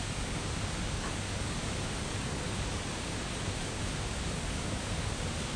Soundscapes > Indoors
Subject : Recording the wooden floor from under it. Cats living there. Date YMD : 2025 October 31 early morning 06h16 Location : Albi 81000 Tarn Occitanie France. Hardware : Two DJI mic 3 set on the screws of the wooden beams in my basement. Set about 2m appart. Weather : Processing : Trimmed and normalised in Audacity. Notes : There's a vent/opening to the basement, you can hear cars from that way and binmen towards the end. No insulation, there's only the wooden planks between the mic and the other room.